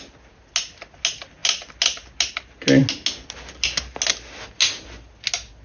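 Cimarron Uberti 1875 Remington revolver being checked clear by hand, its cylinder and lockwork giving a series of about fifteen sharp metallic clicks at an uneven pace.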